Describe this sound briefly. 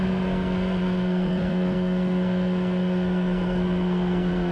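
Kawasaki Z900's inline-four engine, ECU freshly flashed, running steadily at cruising speed under road wind.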